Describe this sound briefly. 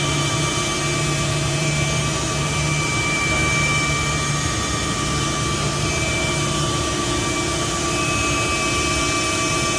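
Mazak Integrex e-1850V/12 II multitasking CNC machine running: a steady mechanical hum and noise with several constant high tones over it.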